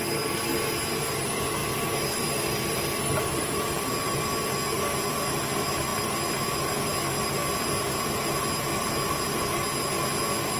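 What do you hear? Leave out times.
KitchenAid Artisan stand mixer running steadily at medium speed, its wire whisk beating egg whites into meringue in the stainless steel bowl, a constant motor whine.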